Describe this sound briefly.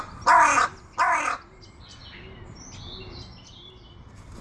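Crow cawing in bouts of two to four caws.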